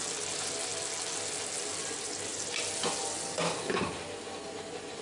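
A pan of chicken curry sizzling softly, with four knocks of a spoon against the pan between about two and a half and three and a half seconds in, the third the loudest.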